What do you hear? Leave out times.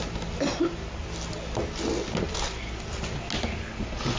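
Plastic delivery packaging being handled.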